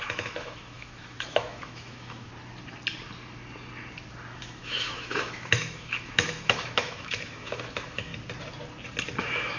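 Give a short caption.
Metal fork clinking and scraping against a plate as it twirls up ramen noodles, mixed with close-up chewing.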